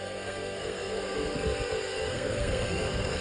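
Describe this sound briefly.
Align T-Rex 450 Pro electric RC helicopter in an EC135 scale fuselage hovering low.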